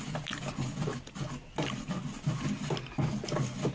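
A ladle stirring rice in a metal cooking pot, knocking and scraping against its sides with a few sharp, irregular clicks.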